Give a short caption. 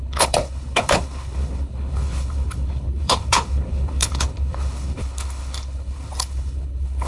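Small toiletry items being set down and moved on a stone bathroom counter.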